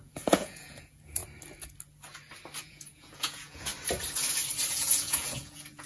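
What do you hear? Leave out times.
Chunks of meat dropped into a large cooking pot with a few soft knocks.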